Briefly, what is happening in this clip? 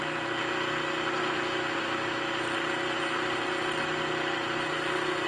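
Milling machine spindle running steadily while an end mill cuts a metal block held in a vise, a continuous machining sound with a few steady tones.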